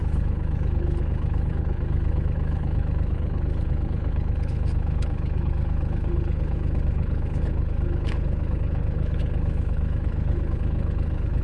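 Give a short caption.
Kubota tractor's diesel engine idling steadily, with the rotary tiller stopped.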